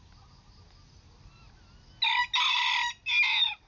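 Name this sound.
rooster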